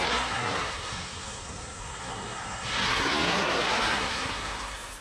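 Sea waves washing in, with wind buffeting the microphone. A surge comes just after the start and a bigger, longer one about three seconds in, and the sound cuts off abruptly near the end.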